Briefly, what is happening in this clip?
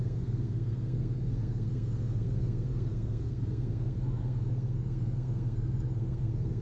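A boat's engine running steadily, a constant low drone that does not change in pitch or level.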